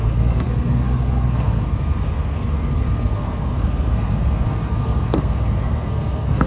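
City bus driving, heard from inside the cabin: a steady low engine hum under road noise, with two sharp clicks or rattles in the second half.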